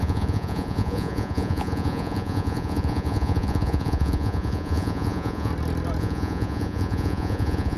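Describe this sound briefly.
Two cars' engines running steadily, held at raised revs while staged side by side for a drag launch.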